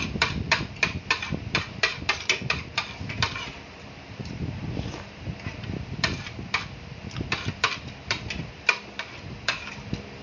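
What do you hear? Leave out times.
Metal spoon and fork clinking and scraping against a ceramic plate in quick runs of sharp clicks with short pauses between.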